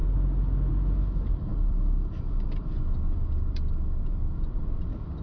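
Car engine and road noise heard from inside the cabin while driving, a steady low rumble with a few light clicks.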